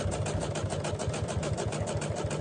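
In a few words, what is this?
sewing machine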